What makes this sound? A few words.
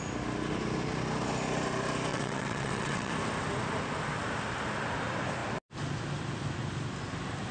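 vehicle engine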